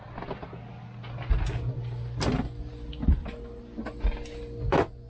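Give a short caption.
Handling knocks and bumps of a handheld camera being carried through a boat cabin, with several sharp knocks.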